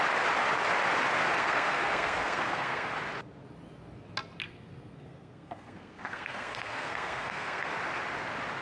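Snooker arena crowd applauding. The applause cuts off abruptly a little over a third of the way in, and two sharp clicks of snooker balls striking follow about a fifth of a second apart. The applause starts again a couple of seconds later.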